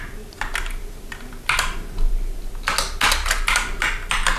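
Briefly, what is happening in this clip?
Typing on a computer keyboard: bursts of quick keystrokes with short pauses between them.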